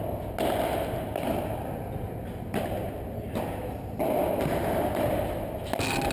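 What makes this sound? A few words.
padel ball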